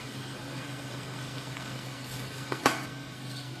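Steady low hum with a faint hiss behind it, broken by one short sharp sound about three seconds in.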